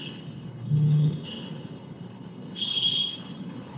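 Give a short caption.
Low room noise with faint, indistinct background sounds.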